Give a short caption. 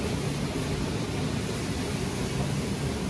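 Belanger mini-tunnel car wash running as a car passes through: spinning cloth brushes and water spray jets hitting the car's body, a steady rushing wash noise.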